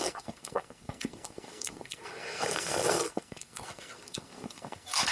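A person slurping spicy ramen broth and noodles off a spoon, with chewing and small clicks of a titanium spoon against the metal mess kit; slurps come at the start, about three seconds in, and near the end.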